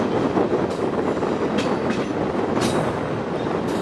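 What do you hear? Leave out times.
Regional train running through a rail yard, heard from an open carriage window: a steady rumble of wheels on rail, broken by about eight or nine irregular sharp clacks as the wheels cross the switches and rail joints.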